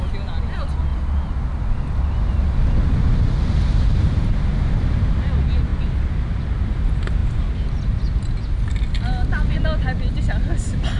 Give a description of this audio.
At the beach, Sound of the waves, Binaural recordings, Sony PCM D100+ Soundman OKM II